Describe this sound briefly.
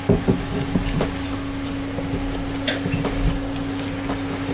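Hard knocks and clicks of parts being handled over a steady low hum.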